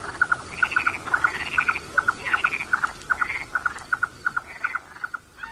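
Soft night chorus of frogs calling: short notes repeated several times a second by overlapping callers, with softer warbling calls mixed in.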